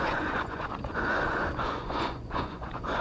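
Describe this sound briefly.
A runner's footsteps on a dirt trail covered in dry leaves, scuffing and crunching.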